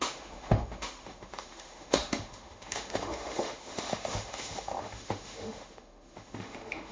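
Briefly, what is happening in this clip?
Shiny foil-wrapped Bowman Jumbo baseball card packs rustling and crinkling as they are handled, lifted out of a cardboard box and stacked, with irregular taps and knocks throughout.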